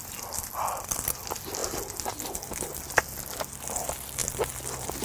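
Close-miked chewing of grilled beef offal (intestines and tripe): faint, irregular wet clicks and smacks of the mouth, with a short breathy puff about half a second in.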